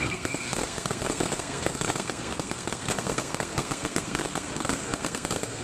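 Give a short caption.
Aerial fireworks going off in a dense, continuous barrage of rapid bangs and crackles.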